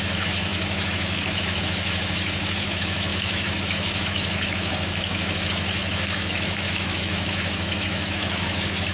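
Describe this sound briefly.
Trout fillets sizzling steadily in oil in a frying pan on medium-low heat, over a steady low hum.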